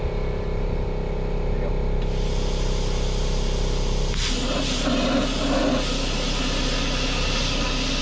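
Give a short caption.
Handheld plasma cutter piercing a hole through square steel tubing.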